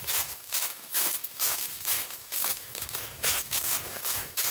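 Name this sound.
footsteps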